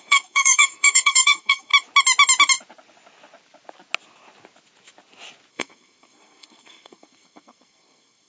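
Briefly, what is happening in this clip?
Short, high squeaks.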